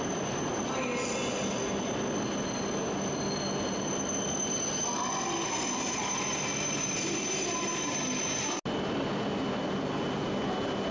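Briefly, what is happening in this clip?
Shinkansen trains at a station platform: a steady low hum and a constant high whine from the trains' electrical equipment and blowers, over a bed of noise.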